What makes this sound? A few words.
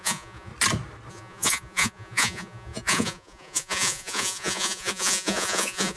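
slime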